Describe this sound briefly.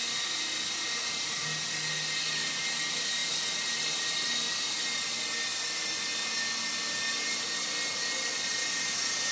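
A Lama micro radio-controlled helicopter's electric motors and rotors spinning up.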